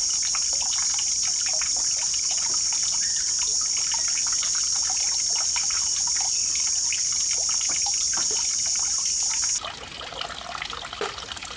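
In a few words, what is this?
hammering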